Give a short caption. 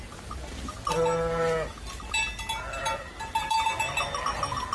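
A flock of sheep bleating again and again, with small bells tinkling among them.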